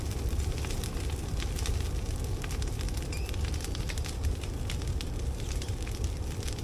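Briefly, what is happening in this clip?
Brush pile fire crackling and popping as green branches burn on a bed of hot coals.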